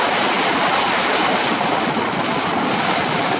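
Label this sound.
wind noise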